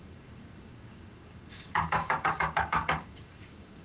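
Knuckles knocking on an apartment door: a quick run of about ten raps lasting just over a second, starting about halfway through.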